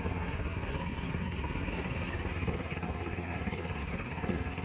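A small engine running steadily at idle, with a rapid, even throb.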